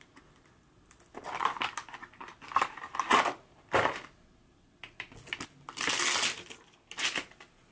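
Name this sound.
crinkling material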